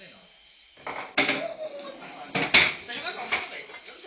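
Pool balls clacking together on a pool table: two sharp knocks, about one and a half seconds in and again near three seconds, the second the louder.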